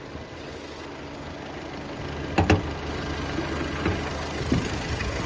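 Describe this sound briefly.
2012 Kia Sportage's 2.4-litre four-cylinder engine idling steadily, heard under the open hood.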